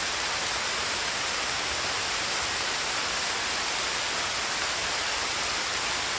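A steady, even hiss of noise that does not change.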